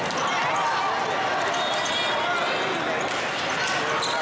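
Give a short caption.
Busy sports-hall din around volleyball games.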